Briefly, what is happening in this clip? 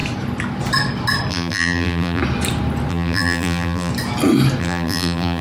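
Metal fork and knife clinking and scraping against a ceramic dinner plate while eating.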